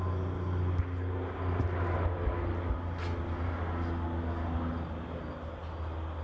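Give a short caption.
Truck traffic on Interstate 40 heard from a short distance.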